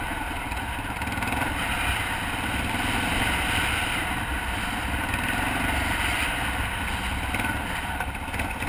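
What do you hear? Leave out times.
Dirt bike engine running as the bike is ridden along a dirt track, its level rising and falling with the throttle.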